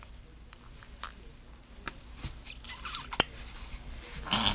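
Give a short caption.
A contented baby cooing and squealing in a few short separate sounds.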